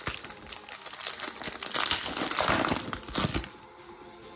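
Foil wrapper of a Pokémon booster pack crinkling and crackling as it is torn open and pulled apart by hand; the crinkling stops about three and a half seconds in.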